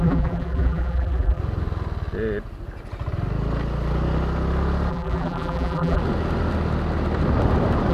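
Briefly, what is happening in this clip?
Wind rushing over an action camera's microphone on a moving vehicle, mixed with engine and road noise.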